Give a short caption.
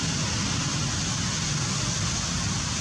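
Steady outdoor background noise: a low, fluttering rumble with an even hiss over it, and no distinct events.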